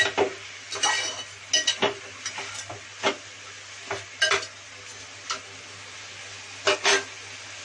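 Metal spatula stirring chicken pieces in an aluminium pressure cooker pot, clinking and scraping against the pot at irregular moments. The two loudest knocks come close together near the end.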